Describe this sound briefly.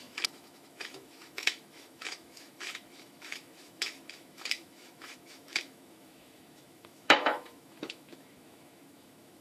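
Hand-twisted pepper mill grinding black peppercorns.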